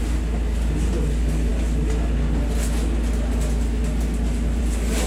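Steady low hum of room background, with a couple of faint brief sounds about halfway and near the end.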